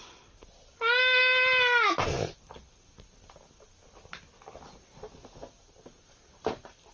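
A child's voice holding one long, high, animal-like cry for about a second and a half, level in pitch and then dropping off at the end. Faint taps follow, with two sharper clicks near the end.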